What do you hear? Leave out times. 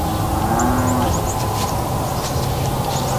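Cattle mooing in the distance.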